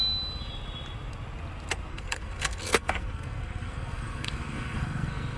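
Sharp plastic clicks of a car dashboard switch being pressed, a few in quick succession about two to three seconds in, over a steady low background rumble. The switch is the toggle for the central-locking beep, and no beep is coming from it: the beep does not work.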